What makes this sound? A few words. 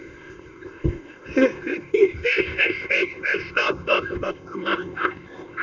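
laughter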